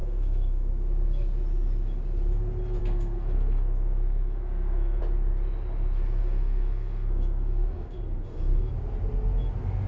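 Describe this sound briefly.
Volvo B7TL double-decker bus on the move, heard from the upper deck.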